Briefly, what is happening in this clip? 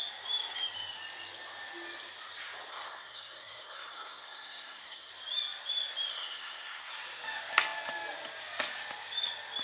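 Birds chirping in quick, repeated high notes, with a falling call now and then. Over this come a few sharp knocks from hand work with wooden stakes in the soil.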